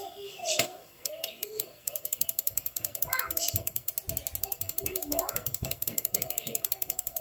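Spark plug on a homemade HEI ignition rig (four-pin GM high-energy ignition module, coil and pickup coil) firing repeatedly. The sparks give a faint, rapid, even ticking of about ten snaps a second, starting about one and a half seconds in.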